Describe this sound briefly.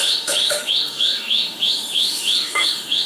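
A bird chirping.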